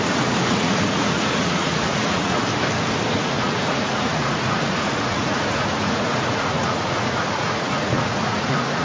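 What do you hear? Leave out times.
Model trains running around a layout: a steady rushing of wheels and motors on the metal track.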